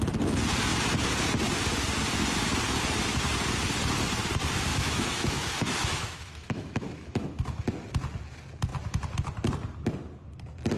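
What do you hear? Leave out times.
Fireworks.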